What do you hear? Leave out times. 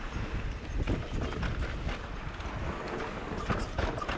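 Mountain bike riding a rough dirt trail: tyre noise and the bike's constant rattle and clatter over bumps, with wind on the microphone.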